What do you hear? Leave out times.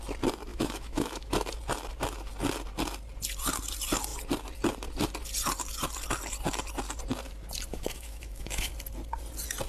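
Ice being chewed and crunched in the mouth, close to the microphone: a continuous run of crisp cracks and crunches with no pause.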